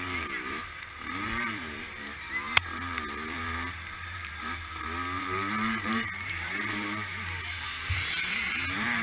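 Dirt bike engine revving up and down over and over as the throttle is worked, its pitch rising and falling about once a second, with a sharp knock about two and a half seconds in.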